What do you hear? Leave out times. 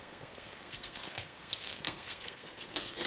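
Plastic bowl scraper scraping risen bread dough out of a stainless steel bowl: light, irregular scratches and scrapes against the metal.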